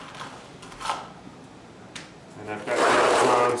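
A few brief scrapes and taps of a small steel trowel working mortar grout into the joints between stone hearth tiles and against the plastic mortar tub. A man's voice comes in near the end and is the loudest sound.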